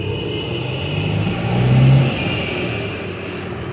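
Motor-vehicle engine sound that swells to its loudest about two seconds in and then fades, typical of a vehicle passing on the road, over a steady low engine hum.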